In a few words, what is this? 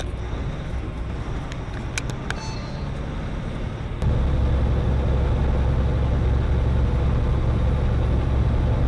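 truck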